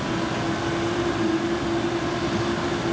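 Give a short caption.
Case CX75C SR mini excavator's diesel engine running under load while it digs, with the hydraulics working the boom and bucket.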